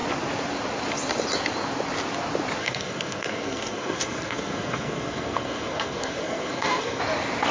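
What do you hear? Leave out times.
Tennis rally.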